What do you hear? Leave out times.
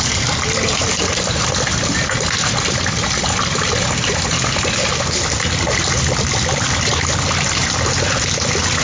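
Water lapping and trickling at a lake shore with many small splashes, over a low steady rumble.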